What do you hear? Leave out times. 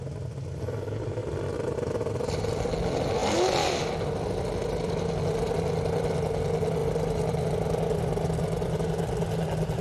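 Outboard engine of a tunnel-hull racing powerboat running at speed.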